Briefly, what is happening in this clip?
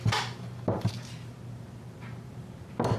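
A few short knocks and clunks as a strut housing is handled and turned over on a wooden workbench.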